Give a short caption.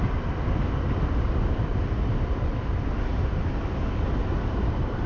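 Steady low rumble of a moving vehicle with wind on the microphone, as when riding along a road.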